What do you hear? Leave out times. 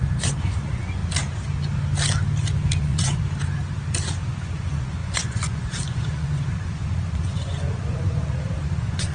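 Hand trowel digging into garden soil: a string of short, gritty scrapes and clicks at an irregular pace.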